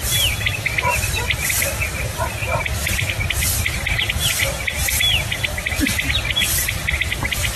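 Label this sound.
birds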